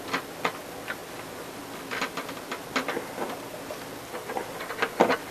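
Scattered small clicks and taps, about ten of them, from handling a plastic laptop screen bezel and peeling the backing off its freshly laid double-sided tape. The sharpest click comes about four and a half seconds in.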